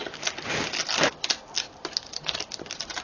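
Thin black plastic adhesive sheet crinkling and rustling as it is handled and pressed onto the back of a laptop keyboard, with irregular small crackles and clicks.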